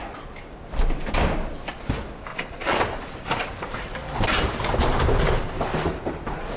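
Hotel room door being unlocked and opened: a series of sharp clicks and knocks from the lock, handle and door, the strongest about a second and a half apart.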